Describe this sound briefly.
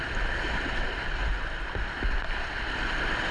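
Rushing river water around a kayak on a white-water run, with wind buffeting the microphone.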